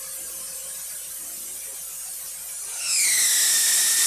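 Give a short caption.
Engine on a test stand running at idle through a Rochester Quadrajet four-barrel carburetor.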